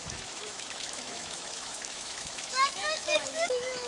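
Water running steadily in a stone fountain, with a young child's voice calling out wordlessly in the last second or so.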